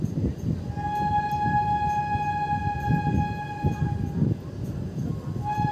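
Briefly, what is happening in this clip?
Train running noise: wheels rumbling and clattering on the rails, heard from a moving passenger coach. Over it a train horn sounds in long, steady blasts.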